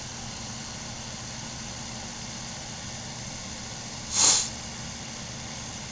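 Steady low electrical hum of room background, with one short breathy hiss about four and a half seconds in.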